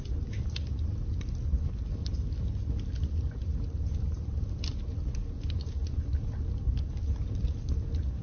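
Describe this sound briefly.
Wood fire burning in a fireplace: a steady low rumble of flame with scattered sharp crackles and pops from the burning split logs.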